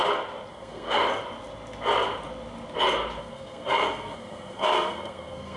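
Sound unit of an LGB G-scale model steam locomotive chuffing slowly and evenly, about one chuff a second, seven in all, as the locomotive runs along the track.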